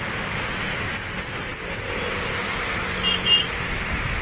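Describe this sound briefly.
Steady hum of distant road traffic.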